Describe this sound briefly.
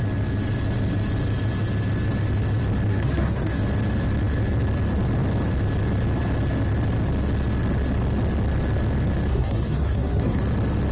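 Helicopter heard from inside the cabin, the rotor's low steady beat and a thin steady turbine whine running loud and unchanging as it comes in to land.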